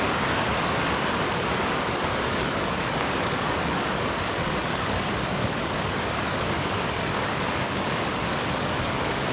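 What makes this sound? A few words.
river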